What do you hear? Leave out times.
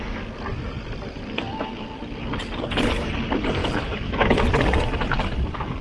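Mountain bike riding down a rough trail.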